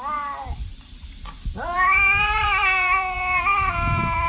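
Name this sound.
cat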